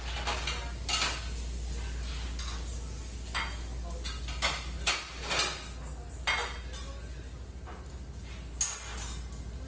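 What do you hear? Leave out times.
Food frying on a restaurant flat-top grill over a steady low hum, with short clatters of metal utensils and dishes at irregular intervals.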